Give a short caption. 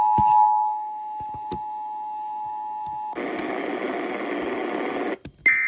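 Emergency Alert System test.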